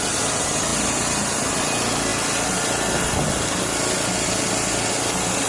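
Sawmill running, its engine and saw blade cutting through a log: a loud, steady sawing noise over a low engine note.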